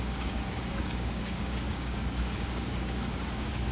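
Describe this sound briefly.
Outboard motor of a coaching launch running at a steady speed, a low, even drone.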